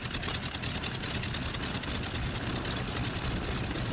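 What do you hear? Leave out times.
Pratt & Whitney R-985 nine-cylinder radial engine of a Gee Bee Z running on the ground. The first stretch has its separate firing beats plainly heard.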